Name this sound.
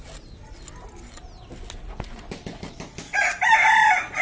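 rooster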